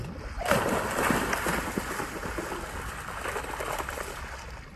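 A dog plunges into a shallow muddy stream less than a second in and splashes through the water. The splashing is loudest at first and dies away gradually over the next few seconds.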